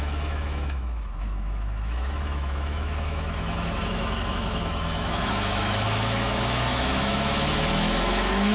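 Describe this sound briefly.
Tuned turbo-diesel pickup engine, which the owner rates at 700–800 hp, pulling at full throttle. Its pitch climbs in steps through the gears, holds a steady note.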